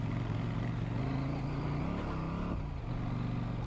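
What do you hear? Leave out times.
Adventure motorcycle engine running under way on a gravel track, heard from the bike itself. Its note rises and falls with throttle and gear changes over a steady rush of wind and road noise.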